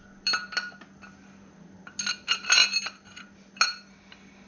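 Steel bolts and a steel mounting bracket from an air spring kit clinking together as they are handled, each clink ringing briefly. There are two clinks about half a second in, a quick cluster around two to three seconds, and one more near four seconds.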